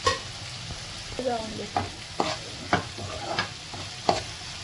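Metal spoon stirring chopped onion and squid frying in oil in a frying pan, scraping and knocking against the pan about every half second over a steady sizzle, with a short squeak of the spoon on the pan about one and a half seconds in.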